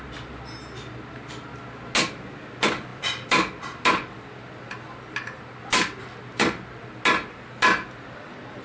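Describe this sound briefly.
Hammer striking rivets into new brake lining on a Fiat 480 tractor's steel brake band, held on a post anvil.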